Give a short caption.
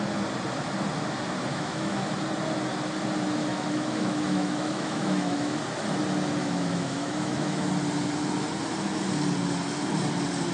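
Farm machinery engine running steadily at silage work, its hum wavering a little in pitch.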